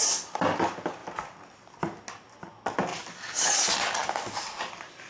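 Pages of a paperback picture book being turned and handled: a short paper swish at the start and a longer one about two-thirds of the way through, with a few light knocks and taps between.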